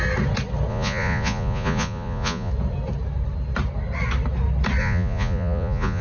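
Long fish-cutting knife chopping through fish head pieces on a wooden log block: a series of sharp knocks at irregular intervals. Crows caw a few times between the chops.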